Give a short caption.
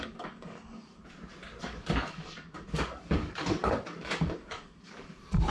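Irregular knocks and thunks as a top-loading VCR and the boxes around it are shifted and pulled off a metal wire shelf.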